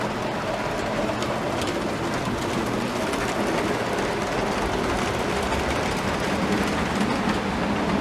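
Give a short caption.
Model train running past on the layout track: a steady rumbling whir from the locomotive's motor and the wheels of the passenger cars on the rails, with no let-up.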